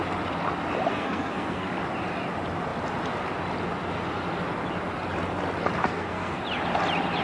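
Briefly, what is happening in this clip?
Steady low drone of a passing container ship's diesel engine over wind and water noise.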